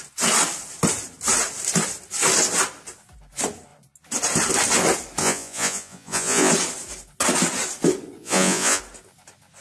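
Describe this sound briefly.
A trowel scraping and spreading cement mortar into a broken-out concrete block wall, in a run of irregular scraping strokes.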